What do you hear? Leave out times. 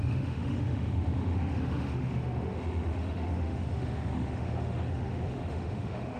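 A GM-EMD GT18LA-2 diesel locomotive passes close by.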